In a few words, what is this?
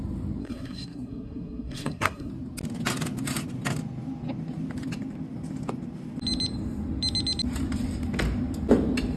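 frying steak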